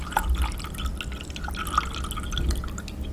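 Liquid dripping and bubbling: a rapid patter of small drips and pops that thins out near the end.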